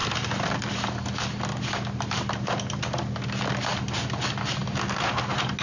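Plastic housing of a Cherry G80-3494 keyboard creaking as it is twisted by hand: scattered small creaks and crackles that are not very loud. The creak shows the case flexing under the twist.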